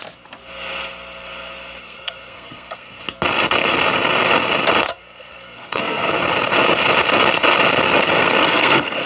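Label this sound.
radio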